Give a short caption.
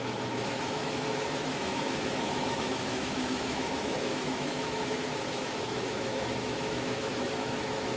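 Counter-rotating brush carpet machine running steadily as it is pushed over carpet, a constant electric motor hum with a few steady tones over the whir of its brushes working the pile.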